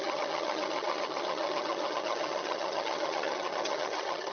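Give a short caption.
Electric domestic sewing machine stitching a line along a folded baby hem.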